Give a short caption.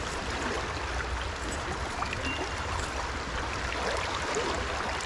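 Shallow trout stream running over a rocky riffle: a steady rush of water.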